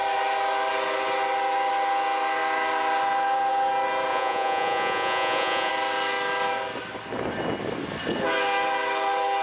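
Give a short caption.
Air horn of Union Pacific GE Evolution-series locomotive 7639, sounding several notes at once in long blasts separated by short breaks as the train approaches.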